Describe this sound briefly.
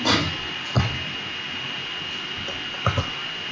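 Computer keyboard keys clicking in scattered single taps and short quick runs, over a faint steady high whine.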